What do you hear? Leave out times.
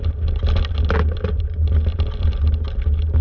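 Mountain bike being ridden over a rough dirt trail, heard from a handlebar-mounted camera.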